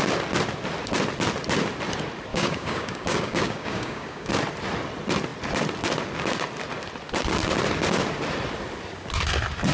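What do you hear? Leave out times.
Fireworks display.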